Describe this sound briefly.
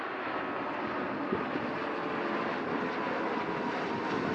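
Airbus A330 twin-jet on approach with its landing gear down, its engine noise swelling steadily as it comes closer.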